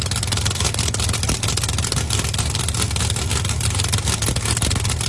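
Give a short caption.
Ford Ranger mud drag truck's race engine running loud and rough at the starting line.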